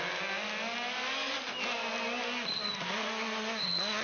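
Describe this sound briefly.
Kit-Car and S1600 rally cars' high-revving four-cylinder engines driven hard, revs climbing and dropping sharply with gear changes and lifts, over several passes one after another.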